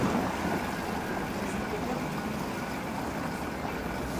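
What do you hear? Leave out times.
Busy city street traffic noise.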